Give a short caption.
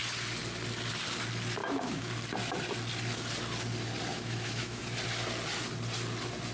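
Plastic-gloved hands scraping and squishing sticky raw meatloaf mixture out of a plastic mixing bowl, a continuous wet, noisy scraping with a steady low hum beneath.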